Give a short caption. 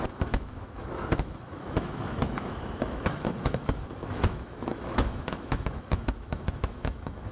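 Fireworks display: a dense barrage of shell bursts, many sharp bangs in quick succession over continuous crackling.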